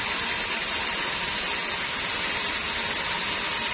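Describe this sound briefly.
Sawmill band saw running steadily, its blade cutting lengthwise through a squared teak beam.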